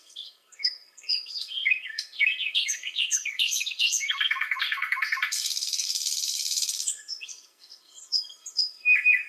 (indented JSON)
{
  "title": "Lithuania, at Gimziskiai mound",
  "date": "2011-05-30 16:00:00",
  "description": "Bush full of singing",
  "latitude": "55.44",
  "longitude": "25.63",
  "altitude": "147",
  "timezone": "Europe/Vilnius"
}